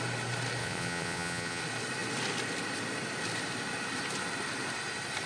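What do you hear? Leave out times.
Gas burner flame hissing steadily.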